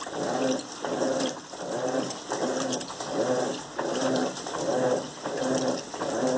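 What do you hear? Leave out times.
Top-loading Electrolux Turbo Limpeza 8 kg washing machine agitating a full load in water: the agitator's motor and the sloshing clothes pulse back and forth in a quick, even rhythm of strokes. This is the rinse stage, where the machine mixes in the fabric softener.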